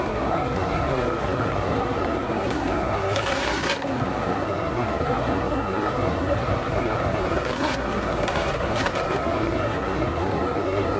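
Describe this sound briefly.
Electric motor and propeller of a small RC airplane running steadily under power, a constant whine of several tones over rushing air.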